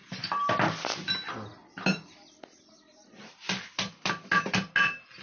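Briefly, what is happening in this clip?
Hammer striking metal on the hub of a Kubota harvester's belt tension pulley, quick repeated blows each with a short metallic ring.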